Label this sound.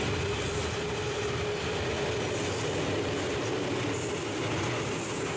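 freight train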